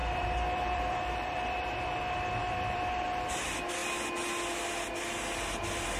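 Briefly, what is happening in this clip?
QT5 HVLP spray turbine running with a steady whine.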